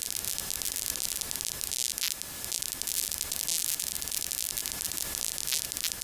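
Crackling static with a faint hum on the aircraft's radio and intercom audio feed: dense, irregular clicks and pops between transmissions.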